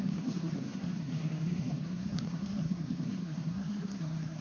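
A motor running steadily with a low, even drone.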